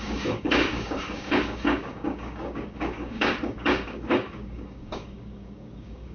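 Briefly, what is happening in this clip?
Cat digging and scratching in a litter box.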